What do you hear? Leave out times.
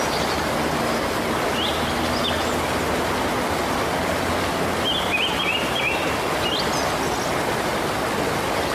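Steady rain falling on foliage, a continuous even hiss.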